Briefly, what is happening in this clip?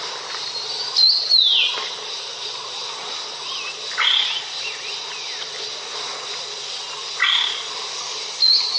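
Philippine trogon calling, with a steady high insect drone in the background.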